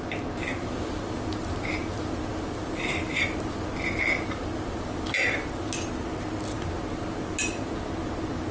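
Knife and fork cutting soft pancakes on a ceramic plate: short squeaky scrapes of metal on the glaze and a few sharp clinks, the loudest about five seconds in, over a steady low room hum.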